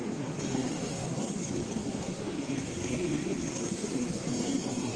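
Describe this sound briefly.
A Hong Kong double-decker electric tram runs past at close range.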